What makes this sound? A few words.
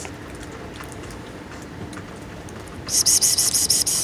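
cat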